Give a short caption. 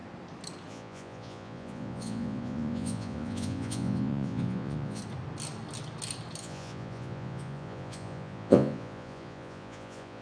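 Hand tools clinking and clicking against a metal drill-guide plate bolted to an engine's cylinder head as a socket and extension work its bolts: scattered light metallic ticks.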